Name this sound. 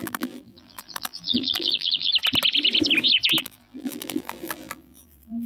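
bird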